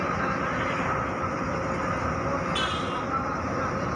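Steady running noise of a moving bus heard from inside the cabin: engine and road rumble at an even level. A brief high-pitched sound cuts in about three seconds in.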